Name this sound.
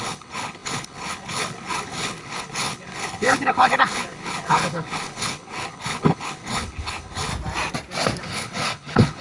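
hand saw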